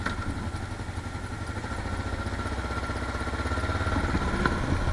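Kawasaki KLR 650's single-cylinder four-stroke engine running at low revs on a slow off-road ride, a steady low chugging that grows a little louder toward the end.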